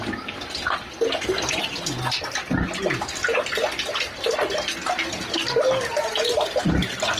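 Pigs coughing: two short, heavy coughs, about two and a half seconds in and again about six and a half seconds in, over a steady run of wet snuffling and short grunts.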